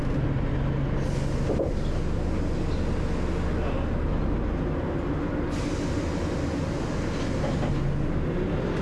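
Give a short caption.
Scania L94UB bus's diesel engine and ZF automatic gearbox heard from inside the saloon while under way, over road noise and small interior rattles.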